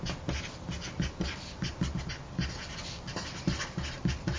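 Felt-tip marker writing capital letters on paper: a faint run of short scratching strokes, one after another.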